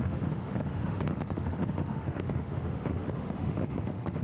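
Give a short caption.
Wind buffeting an exposed microphone, a steady low rumble with many sharp scattered pops and clicks.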